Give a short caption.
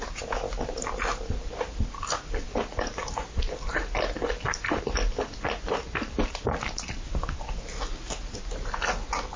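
A close-miked person biting and chewing sweet pastries, with many small crisp clicks coming in clusters.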